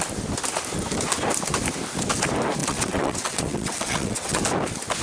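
Grey horse galloping on a dirt track, its rapid, continuous hoofbeats heard from the saddle.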